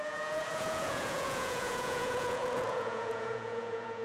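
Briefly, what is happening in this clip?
Ferrari Formula 1 car's engine running at racing revs, its pitch rising and falling as it accelerates, shifts and brakes.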